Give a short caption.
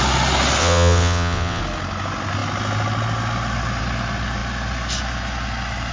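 MTZ 820.4 tractor's turbocharged diesel engine running, with a steady high whistle.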